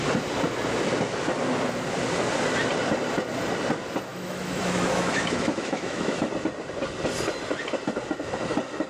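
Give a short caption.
Metra EMD F40PH diesel locomotive passing with its engine running steadily and its bell dinging at an even beat.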